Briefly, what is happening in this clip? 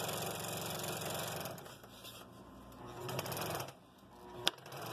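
Scroll saw running, its blade cutting small interior cutouts in a 3/4-inch wooden block.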